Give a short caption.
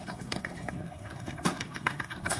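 A large dog eating dry kibble from a wooden bowl: irregular crunches as it chews, with pieces knocking against the bowl as it noses through them.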